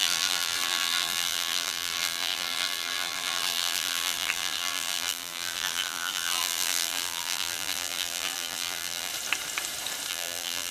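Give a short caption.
Pig's groin frying in oil in a square pan over wood embers: steady sizzling with small scattered pops.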